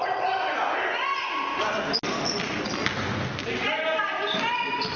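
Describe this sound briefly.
Live basketball game on a gym hardwood floor: a basketball bouncing, sneakers squeaking and players calling out, all echoing in a large hall.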